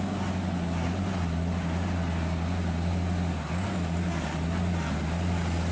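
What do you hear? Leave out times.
Scania R580 trucks' V8 diesel engines with open-pipe exhausts running in convoy, getting louder as the trucks come close.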